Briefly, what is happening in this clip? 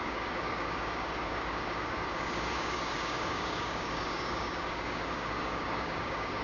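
DD16 diesel-hydraulic locomotive standing and idling with a steady engine hum.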